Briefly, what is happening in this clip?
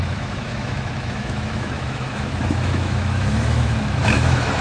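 Engine of a lifted, mud-tyred off-road hatchback revving up and down again and again under load as it crawls through soft ground and onto rocks, with scattered knocks and scrapes.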